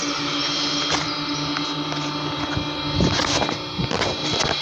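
Electric drive of a railway level-crossing barrier humming steadily as the boom rises, with several sharp clicks in the last two seconds.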